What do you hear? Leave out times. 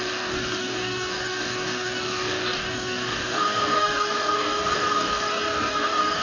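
Vacuum running steadily, its hose nozzle held at a freshly drilled hole in the oil pan to suck up the shavings.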